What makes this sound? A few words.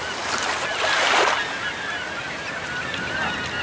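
waves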